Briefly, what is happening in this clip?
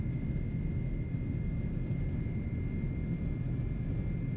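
Boeing 767-400ER's GE CF6 turbofans heard inside the passenger cabin: a steady heavy rumble with several constant high whines over it.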